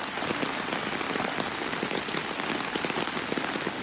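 Heavy rain falling steadily: a dense hiss dotted with many quick, separate drop ticks.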